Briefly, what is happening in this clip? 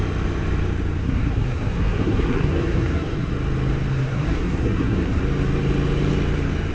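Motorcycle engine under way on the road, revving up through the gears: the pitch climbs, drops back at each shift, and climbs again several times.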